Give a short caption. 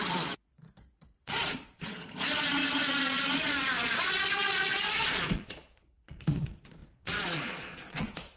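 Cordless drill driving a screw through a towel-bar mounting bracket into wood sheathing behind drywall.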